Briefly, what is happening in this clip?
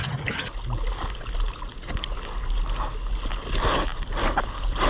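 Seawater sloshing and splashing against an action camera held at the surface of the sea, with many short splashes and a low rumble of wind on the microphone.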